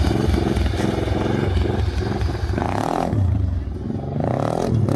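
Racing lawn mower's engine running hard around a dirt track, its loudness dipping about four seconds in and rising again near the end as the throttle is worked.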